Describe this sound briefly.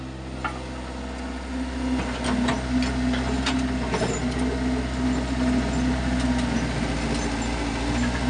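Kobelco mini excavator's diesel engine running steadily while it digs, with scattered sharp knocks and scrapes as the bucket hits stones in hard, clumped soil.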